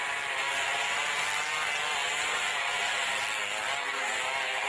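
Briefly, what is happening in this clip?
Two small motorcycles running continuously as they circle the wooden wall of a wall-of-death drum, their engine note rising and falling.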